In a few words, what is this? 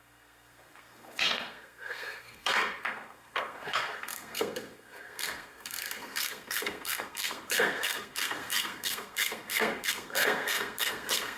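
ratchet wrench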